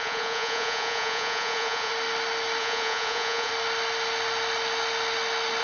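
Hurst eDraulic 3 battery-powered hydraulic rescue cutter running, its electric motor and hydraulic pump giving a steady, loud whine as the blades close together.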